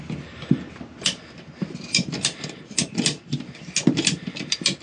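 Ratcheting PVC pipe cutter clicking as it is squeezed through a 3/4-inch PVC P-trap. Sharp clicks, mostly in pairs about a second apart.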